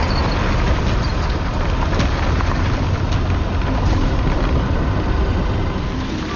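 Steady wind noise on the microphone over a low road rumble from a vehicle driving along an unpaved dirt road.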